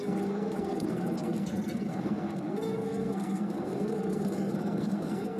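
Car driving in traffic, heard from inside: a steady hum with a tone that rises and falls every second or so.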